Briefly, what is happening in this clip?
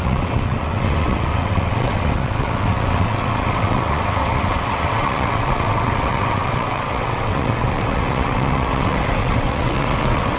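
Kawasaki Ninja 300's parallel-twin engine running under way, mixed with wind and tyre noise on the wet road.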